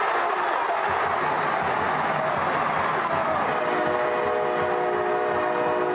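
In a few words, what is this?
crowd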